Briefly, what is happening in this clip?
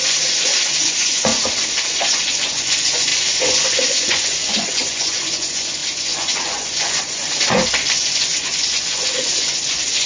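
Food frying in a pan, a steady sizzle throughout, with a few sharp knocks of utensils or cookware.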